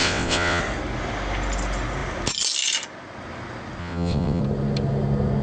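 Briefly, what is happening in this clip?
Hands fumbling at a door handle and lock with a few clicks and rattles.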